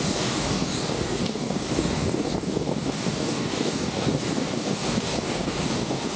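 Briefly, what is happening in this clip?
Steady roar of water pouring over Horseshoe Falls, with wind buffeting the microphone.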